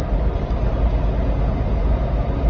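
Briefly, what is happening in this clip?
Inside the cab of a 1999 Jeep Cherokee XJ on the move: its 4.0-litre straight-six engine running steadily under road and tyre noise, a constant low rumble.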